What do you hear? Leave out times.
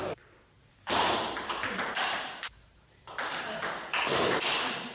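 Table tennis ball in play: a rapid series of sharp clicks as the celluloid ball is struck by rubber paddles and bounces on the table, point after point.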